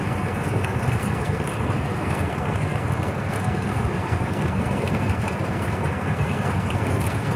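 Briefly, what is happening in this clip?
Old Tata bus's diesel engine running steadily under way, a constant low drone heard from inside the bus.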